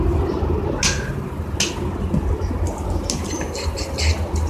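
Two sharp clicks about a second into the sound and just under a second apart, then a run of lighter clicks and rustles, over a low steady hum: objects being handled as a child reaches for and picks up a toy box.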